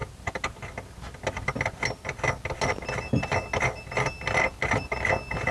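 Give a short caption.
A metal mounting nut being screwed by hand onto a kitchen soap dispenser's threaded shank under the counter: irregular clicking and scraping of the nut and washer turning on the threads.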